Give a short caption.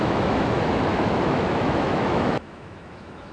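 Ocean surf washing onto a sandy beach, a steady rush.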